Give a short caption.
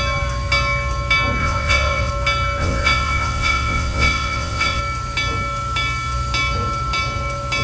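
Reading & Northern 2102, a 4-8-4 steam locomotive, pulling slowly past.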